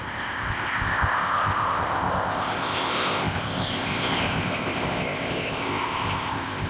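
Road traffic going by, steady, with a louder hiss of a vehicle passing about two and a half to four seconds in.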